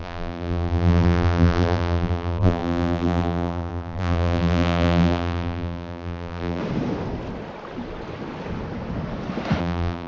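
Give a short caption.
Lake Michigan waves washing onto a sandy beach.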